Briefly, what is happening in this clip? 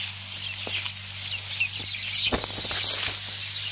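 Dry, ripe rice stalks crackling and snapping as they are gathered and cut by hand with a sickle, in short irregular strokes.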